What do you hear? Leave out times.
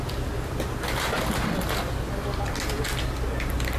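A man eating noodles.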